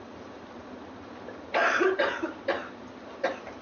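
A person coughing in a quiet room: one hard cough about two seconds in, followed by two shorter coughs.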